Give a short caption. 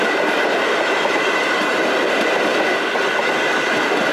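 VIA Rail passenger train passing at speed.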